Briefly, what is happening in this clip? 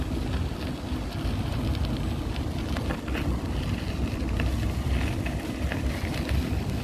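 Outdoor city street ambience: a steady low rumble with a lighter hiss above it and scattered small clicks and knocks.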